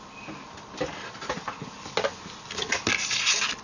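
Light clicks and knocks of a plastic stamping platform being handled and set in place over an alignment template: a few separate taps, the sharpest about three seconds in.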